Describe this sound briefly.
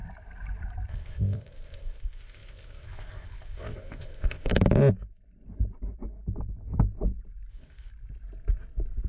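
Steady water noise with a motor hum underneath, as of a boat running.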